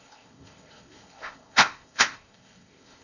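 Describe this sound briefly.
Clear glass plates and metal spoons and forks clinking and clacking as they are set down on a glass-topped table: about a dozen separate sharp hits at irregular intervals.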